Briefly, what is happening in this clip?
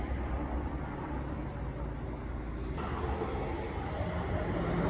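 Army helicopter flying overhead.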